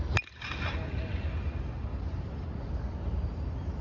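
A 2022 Louisville Slugger Select PWR two-piece hybrid BBCOR bat hitting a pitched baseball once, a sharp crack with a brief ringing ping, about half a second in. Wind rumbles on the microphone throughout.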